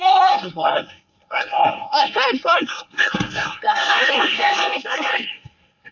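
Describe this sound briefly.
Men shouting and crying out in drawn-out rising-and-falling calls during a goalmouth scramble in a football match.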